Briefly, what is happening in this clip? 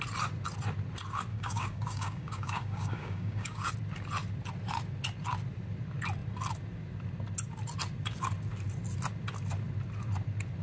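Powdery ice crunching and crackling close to the microphone in a dense, irregular run of small sharp crunches, over a steady low hum.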